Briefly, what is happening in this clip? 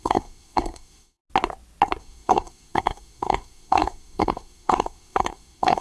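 Horse's shod hooves clopping on concrete at a trot.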